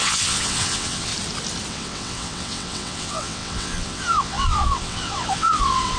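West Siberian Laika puppies whining: a handful of short, high, curving whimpers in the middle of the clip. A brief rustling noise comes at the start.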